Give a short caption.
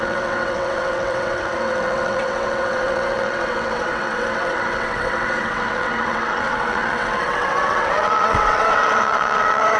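Motors of radio-controlled model tugboats pushing a barge, a steady whine of several tones at once over wind and water.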